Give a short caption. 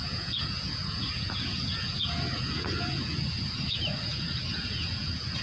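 Outdoor ambience.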